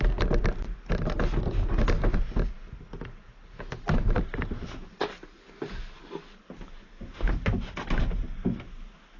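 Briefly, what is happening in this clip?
Irregular knocks, clunks and scrapes as a black metal through-the-wall stovepipe thimble is handled and pushed into a round hole cut in wooden siding.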